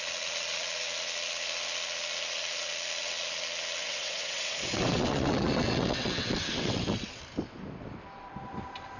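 Power drill with a 10 mm bit boring a fixing hole into concrete ground, running steadily for about five seconds. Then a louder, rougher stretch of drilling with rapid knocks, which fades out about two and a half seconds later.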